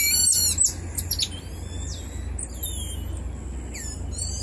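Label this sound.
animal calls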